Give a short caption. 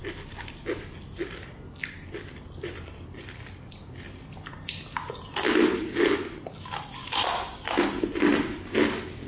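Close-miked crunching and chewing of blue Takis rolled tortilla chips.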